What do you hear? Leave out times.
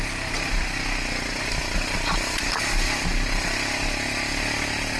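ATV engine running under way over a rocky gravel trail, its note rising and falling with the throttle.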